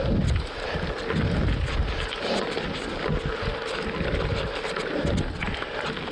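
Gravel bike rolling along a gravel road: tyres crunching over loose gravel, with wind buffeting the microphone in uneven low gusts and scattered sharp clicks and rattles from the bike.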